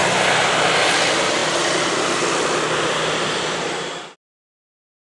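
Helibras AS350 B2 Squirrel helicopter climbing away after take-off. Its single turboshaft engine and rotor run steadily, slowly growing fainter, until the sound cuts off abruptly about four seconds in.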